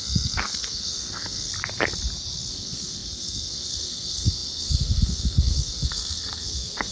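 Night insects chirping in a steady, continuous high-pitched chorus, brought out in the daytime by the darkness of a near-total solar eclipse. A few low thumps come and go, most of them about four and a half to five and a half seconds in.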